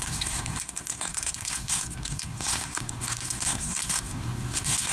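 Packaging crinkling and rustling as it is handled: many quick, irregular crackles.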